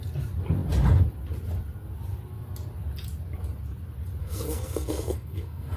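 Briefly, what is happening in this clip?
Eating sounds at a table: chewing and handling food and plate.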